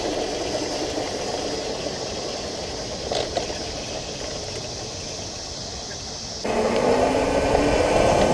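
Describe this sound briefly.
Electric ride-on kart's motors and gearing whining as it drives along a paved path, over a steady rumble of the tyres.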